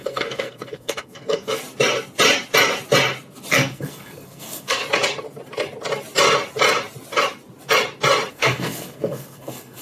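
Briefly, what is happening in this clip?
Cordless drill driving a screw into plywood.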